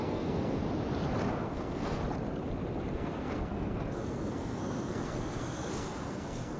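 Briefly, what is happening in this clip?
Ocean surf breaking and washing around a wader in the shallows, a loud, steady rush with wind buffeting the microphone.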